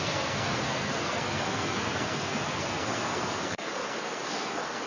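Steady rush of fast-flowing water from a stream and waterfall. It breaks off for an instant just under four seconds in and then carries on with less bass.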